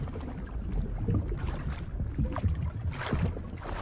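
Waves and wind on a beach: a steady low rumble with several brief rushes of water.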